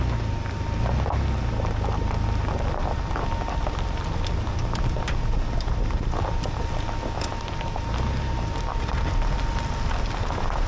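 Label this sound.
truck engine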